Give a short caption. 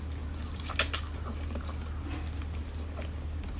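Eating sounds from a person slurping and chewing a mouthful of instant ramen noodles: scattered wet smacks and clicks.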